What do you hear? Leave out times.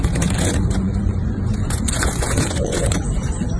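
Crisp roast pork crackling skin crunching and crackling as a thin skewer pricks and scrapes along it, in irregular runs of small cracks. The sound is likened to crispy Thai crepes (khanom buang), and shows the skin is thin and crisp.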